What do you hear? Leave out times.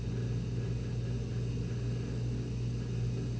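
Steady low hum of the Novecel F07 liquid-nitrogen LCD separator's vacuum pump running.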